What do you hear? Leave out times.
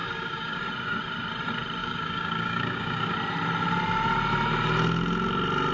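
Motorcycle engine running while riding, its note rising and falling several times as the throttle opens and closes.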